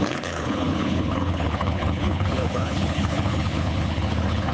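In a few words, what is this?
truck engine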